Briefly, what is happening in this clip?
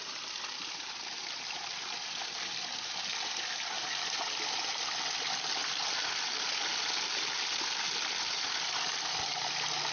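Small waterfall, a thin stream of water falling down a rock face and splashing onto stones.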